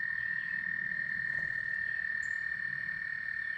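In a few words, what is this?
frogs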